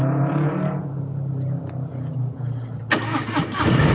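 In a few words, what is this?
motorcycle engine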